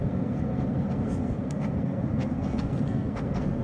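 Fine steel nib of a Hong Dian fountain pen writing letters on paper: faint, irregular strokes from a smooth, quiet nib. Underneath is a steady low hum from an air conditioner running in the room.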